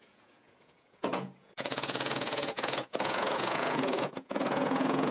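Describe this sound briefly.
A body hammer tapping rapidly on the sheet-metal front fender of a 2013 Nissan Rogue, knocking out a dent.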